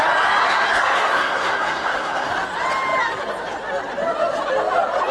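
Studio audience laughing: a big burst of laughter, loudest at the start and slowly dying down over several seconds.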